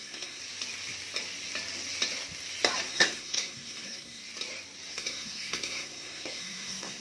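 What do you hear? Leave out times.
Food sizzling in a hot metal wok while a metal spatula stirs and scrapes it, with sharp knocks of the spatula against the pan.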